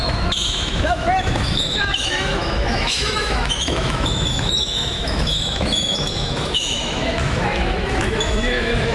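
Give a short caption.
Basketball game in an echoing gym: a ball bouncing on the hardwood court, with indistinct voices of players and spectators throughout.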